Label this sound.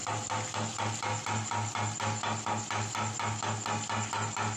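ladle tapping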